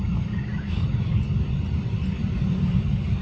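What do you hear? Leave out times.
A steady low motor rumble.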